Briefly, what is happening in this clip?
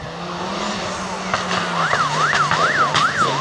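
A Peugeot 206 rally car's engine revving hard as it slides by on gravel.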